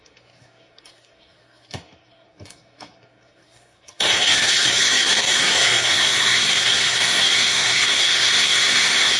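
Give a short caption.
Single-serve bullet-style blender running.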